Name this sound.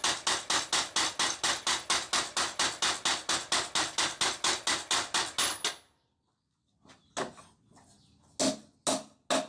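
power hammer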